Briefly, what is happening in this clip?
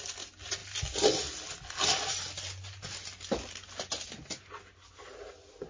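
Packaging of a Knodel desk mat being opened: the box handled and opened, plastic wrapping torn and crinkled, with several sharp knocks and clicks among the rustling.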